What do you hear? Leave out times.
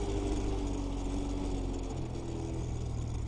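A 125cc Hellcat Raptor (Grom-clone) pit bike engine being ridden, pulling up through the gears. The pitch climbs and drops sharply at each shift several times.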